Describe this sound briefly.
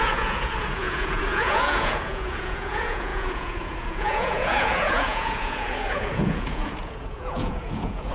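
Electric radio-controlled short-course trucks running: several overlapping motor whines rise and fall in pitch as the throttle comes on and off, over a steady background hiss.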